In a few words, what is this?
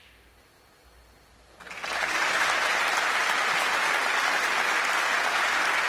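applause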